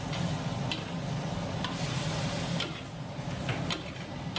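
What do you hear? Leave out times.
Chicken and onion sizzling in a steel wok while a metal spatula stirs and scrapes them, with frequent sharp clicks of the spatula against the wok. A steady low hum runs underneath.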